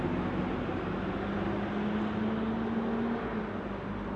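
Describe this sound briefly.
Solaris city bus passing close by.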